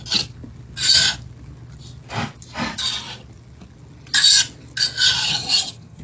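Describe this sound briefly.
Metal fork scraping and clinking against a bowl as scrambled egg is scooped up.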